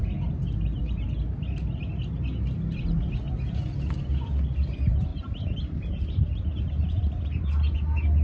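Small birds chirping continuously in short, quick notes, over a steady low rumble.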